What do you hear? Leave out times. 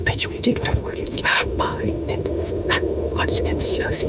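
Close-miked mouth sounds.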